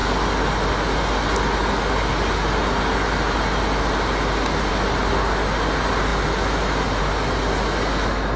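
Steady low rumble under an even background hiss, with no distinct events.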